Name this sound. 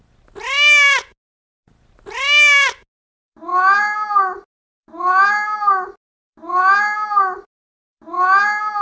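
cat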